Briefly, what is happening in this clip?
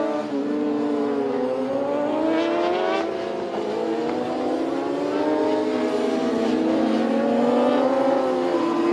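Kawasaki inline-four sport bikes on track, several engines overlapping, each pitch climbing and dropping as the riders accelerate, shift and brake.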